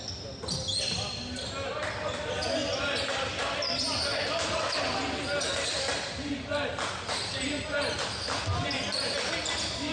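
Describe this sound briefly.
A basketball bouncing on a hardwood gym floor during live play, with scattered thumps, under the voices of players and spectators in a large, echoing gym.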